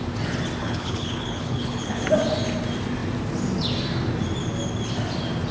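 Steady hiss with a low electrical hum, faint high bird chirps now and then, and a single sharp click about two seconds in.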